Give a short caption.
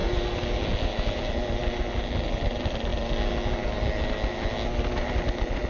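Yamaha RX-King two-stroke single-cylinder motorcycle engine running under way, its revs climbing and falling several times as the rider accelerates and eases off.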